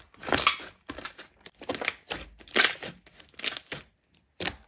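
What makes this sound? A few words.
slime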